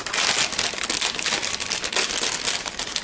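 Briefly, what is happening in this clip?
Plastic candy bag crinkling as it is opened and handled.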